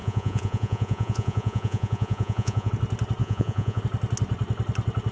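TVS Radeon's small single-cylinder four-stroke engine idling steadily, its exhaust beating evenly at about a dozen pulses a second.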